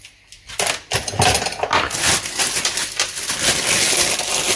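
Small plastic parts bag crinkling and rustling in the hands, with small clicks, starting about a second in.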